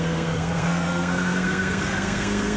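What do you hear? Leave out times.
Mk1 Volkswagen Golf race car's four-cylinder engine heard from on board, its revs rising and falling again and again.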